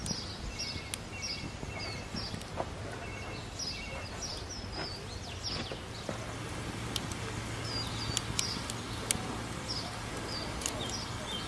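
Wood campfire crackling with a few sharp pops while small birds chirp repeatedly in the background. A low steady hum comes in about halfway through.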